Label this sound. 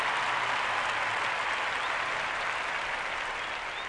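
applause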